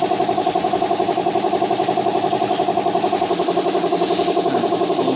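A small engine running steadily at idle, with a fast, even pulsing beat.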